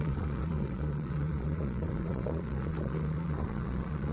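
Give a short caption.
Suzuki Smash underbone motorcycle's small single-cylinder four-stroke engine running at a steady cruise, with a steady hum and road and wind noise.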